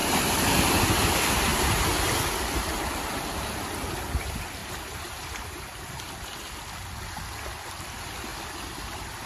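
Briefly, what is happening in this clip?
Small waves washing onto a sandy beach, with wind rumbling on the microphone.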